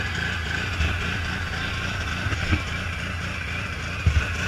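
ATV engine running steadily at low speed while the quad creeps through mud, with a few short knocks, the loudest about four seconds in.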